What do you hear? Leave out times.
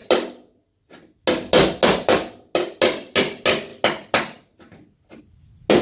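Body hammer tapping a dent out of a VW Beetle's steel front fender in hammer-and-dolly work.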